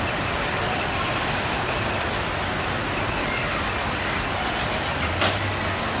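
Heritage electric tram running on street track: a steady rumble of motors and wheels on rail, with a sharp click about five and a half seconds in and a thump near the end.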